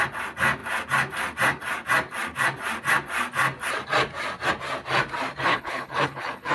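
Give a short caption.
Handsaw cutting through a wooden plank with quick, even back-and-forth strokes.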